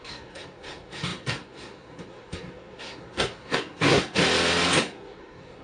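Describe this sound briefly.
Loaded coal hopper train rolling past.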